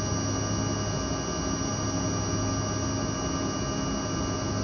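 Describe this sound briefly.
Jet airliner's engines and rushing airflow heard inside the cabin while climbing out after takeoff: a steady roar carrying a low hum and a high whine.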